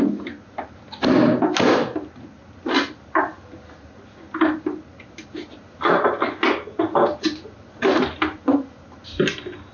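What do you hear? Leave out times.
Irregular hard-plastic clicks, knocks and rustles as RO water purifier parts are handled: filter cartridges pressed into their clips and plastic tubing worked onto the push-fit connectors.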